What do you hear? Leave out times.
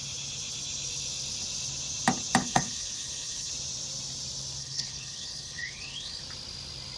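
Steady outdoor insect chorus, a high-pitched hiss, with short rising chirps here and there.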